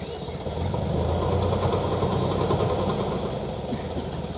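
Diesel engine of a loaded Ragasa 4x4 dump truck running and picking up revs about a second in, holding there for a couple of seconds before easing slightly, as it drives the PTO winch to pull in the steel cable.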